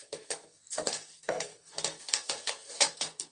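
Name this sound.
plastic wrap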